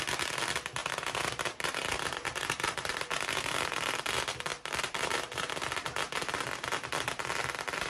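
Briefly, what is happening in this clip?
A long string of firecrackers going off in an unbroken, rapid crackle of small bangs.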